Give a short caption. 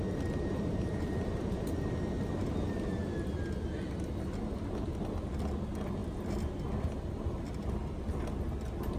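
Boeing 767-300 flight-deck noise through touchdown and landing rollout.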